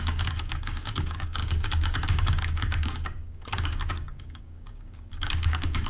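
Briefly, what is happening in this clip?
Typing on a Cherry MX Board 6.0 mechanical keyboard with Cherry MX Red linear switches: rapid, quiet key clicks.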